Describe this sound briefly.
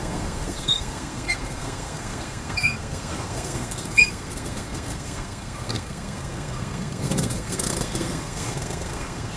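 Motorcycle tricycle running through slow city traffic, heard from the passenger seat: a steady engine and road rumble, with the sound of other motorcycles and cars around it and wind on the microphone.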